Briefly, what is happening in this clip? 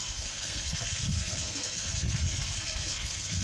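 Steady rushing, water-like noise with irregular low rumbles; no distinct bird calls stand out.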